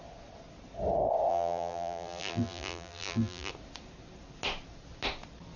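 Sharp clicks and taps from handling a folded Honor V Purse foldable phone, with the two loudest clicks about half a second apart past the middle. A soft thump with a lingering hum comes about a second in, and again near the end.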